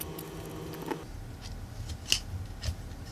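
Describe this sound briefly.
Scattered small clicks, taps and rattles of hands handling small metal screws, a clear plastic cooling fan and a wooden case panel.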